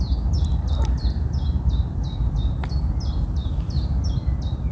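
A small bird calling over and over, about three short falling chirps a second, over a steady low rumble.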